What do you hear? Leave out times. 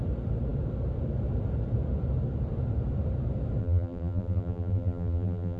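Running noise of an E531-series electric train at speed, heard from inside the carriage: a steady rumble of wheels on rail, with a faint steady hum over it.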